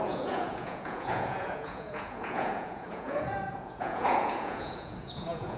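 Squash rally: repeated sharp smacks of the ball off the rackets and walls, with shoes squeaking on the wooden court floor, over the murmur of spectators' voices in the hall.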